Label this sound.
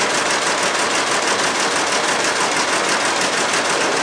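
loom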